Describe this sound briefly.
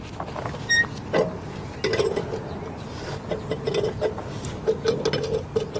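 Hand ratchet wrench clicking in short bursts, with metal clinks, as the bottom bolts of a semi truck's suspension air bag are tightened.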